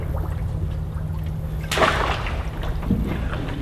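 A landing net swept into shallow water, with one sudden splash about two seconds in, over a low steady engine hum.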